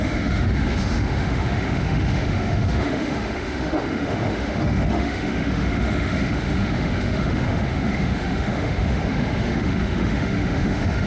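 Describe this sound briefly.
Steady jet airliner noise.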